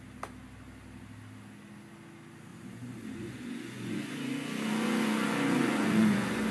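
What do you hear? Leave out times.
Oldsmobile 455 big-block V8 with FAST fuel injection on an engine dyno: idling.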